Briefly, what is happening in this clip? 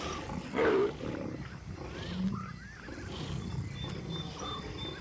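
Lions growling and snarling as they feed together on a hippo carcass, the sound of competition over the kill.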